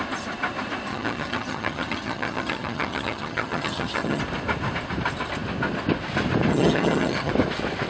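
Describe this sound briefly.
Steam locomotive No. 1 of the Furka steam railway heard from its own cab: a loud, steady clatter of the running locomotive, with the firebox door open.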